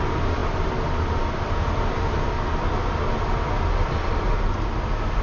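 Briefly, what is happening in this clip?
Passenger lift running: a steady low hum and rushing noise from inside the moving glass-walled car, with a faint steady whine above it.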